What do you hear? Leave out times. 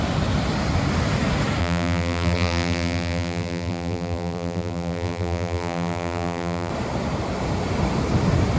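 Ocean surf breaking and washing up a sand beach, a steady rushing noise that swells and eases with each wave, with wind buffeting the microphone.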